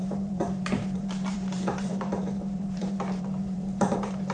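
Phillips screwdriver turning a screw out of a car's interior door panel: irregular small clicks and taps of metal on screw and plastic, over a steady low hum.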